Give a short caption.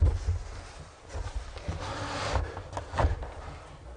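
Bare MDF wedge subwoofer box being shoved into place in a car trunk: a few knocks of wood against the trunk and a scrape as it slides over the trunk carpet.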